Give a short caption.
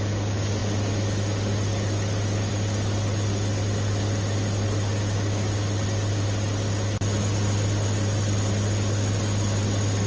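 Steady engine and propeller drone inside the cabin of a WC-130J turboprop aircraft, a constant low hum under an even roar.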